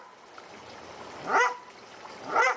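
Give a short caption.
Airedale terrier barking in short, sharp barks in three bursts.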